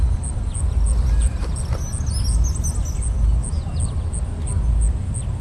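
Small songbirds chirping and twittering outdoors, with a thin high note repeated evenly a couple of times a second, over a steady low rumble.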